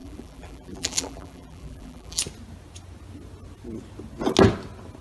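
A cat shifting on carpet next to a plastic baby gate: a few faint scratchy clicks in a quiet room, the sharpest about four seconds in.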